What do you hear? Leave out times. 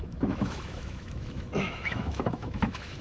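Wind buffeting the microphone over the steady noise of a boat on the water, with several irregular thumps and knocks on the deck.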